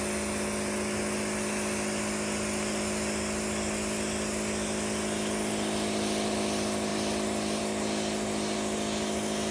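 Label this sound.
pressure washer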